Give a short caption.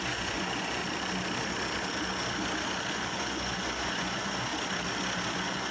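1990s 30 hp Evinrude two-stroke outboard running during a cold-start warm-up, steady with no lean sneeze or popping.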